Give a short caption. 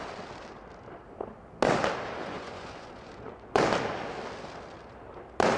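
Fine and Dandy 18-shot firework barrage firing its shots in turn.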